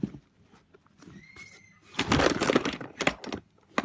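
Hands rummaging through a plastic storage box of small objects and packaging: rustling, with clicks and clatter as items are moved. It is quiet for the first second or so and becomes loud and busy about two seconds in.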